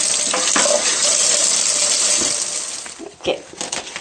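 Kitchen faucet running, its stream splashing over carrots in the sink as they are washed; the water sound cuts off about three seconds in, followed by a few light knocks.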